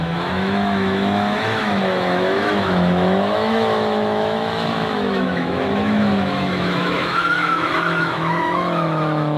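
Old Toyota sedan doing donuts: the engine held at high revs, its pitch rising and falling as the throttle is worked, over the rear tyres skidding and squealing on the asphalt. The squeal gets louder about seven and a half seconds in, and the engine drops off briefly near the end.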